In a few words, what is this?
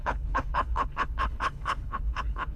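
laughter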